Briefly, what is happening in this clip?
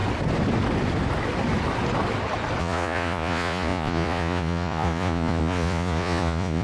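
Wind buffeting the microphone in a steady low rumble, over water lapping around the kayak.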